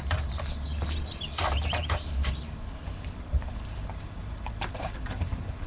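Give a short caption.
Oxelo freestyle kick scooter rolling over paving bricks with a low rumble, and sharp clacks as its wheels and deck hit the pavers.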